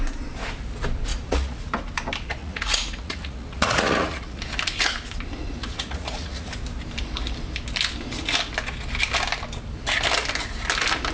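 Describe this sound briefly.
Packaging of a processed-cheese block being opened by hand: irregular crinkling and rustling of the wrapper, with scattered clicks and light knocks from handling.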